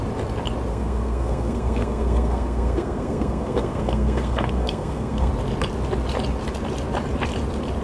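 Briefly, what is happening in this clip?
A person chewing and crunching food with many small wet clicks, close to the microphone as in ASMR eating.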